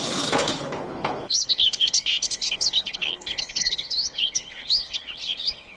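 A dense chorus of small songbirds chirping and twittering, with many quick overlapping calls that start about one and a half seconds in. Before that there is a second or two of scraping noise as the front door is opened.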